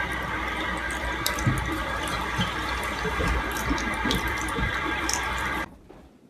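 Water running from a bathroom faucet into a sink, a steady stream with a few sharp clicks; it stops abruptly near the end.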